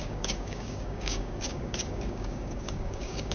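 A deck of tarot cards being shuffled by hand: a quiet, irregular run of soft card clicks and rustles.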